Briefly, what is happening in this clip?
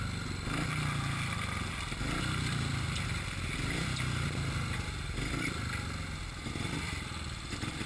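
Speedway motorcycle's single-cylinder methanol engine running hard.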